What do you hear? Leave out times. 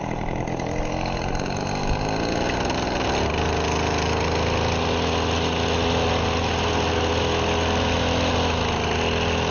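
Small gasoline engine of lawn equipment running.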